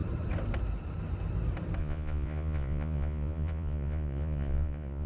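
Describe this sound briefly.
A car on the move, heard from inside the cabin: a steady low rumble of engine and road noise, with scattered faint clicks.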